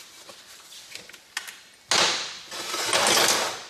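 Metal tools and small hardware being handled on a steel workbench: light clicks, then a sudden sharp clank about two seconds in, followed by about a second of metallic rattling as parts are rummaged in a tray.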